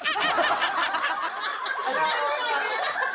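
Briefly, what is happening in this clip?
A woman laughing hard in quick repeated bursts, with other voices laughing along.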